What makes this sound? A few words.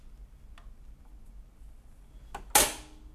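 serger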